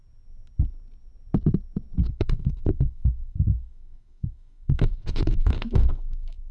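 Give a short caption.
Irregular muffled knocks, thumps and sharper clicks, picked up underwater beneath the ice.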